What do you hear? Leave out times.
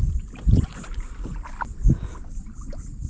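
Handling noise on a plastic kayak.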